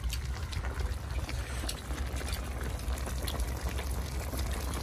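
Hot pot broth simmering, a steady bubbling hiss with small scattered pops over a constant low rumble.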